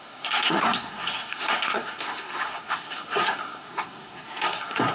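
Hands handling a multimeter, its test leads and the engine's wiring on a wooden workbench: a scatter of light clicks and knocks.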